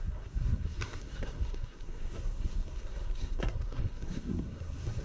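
Wind rumbling on the microphone, with a few scattered clicks and knocks.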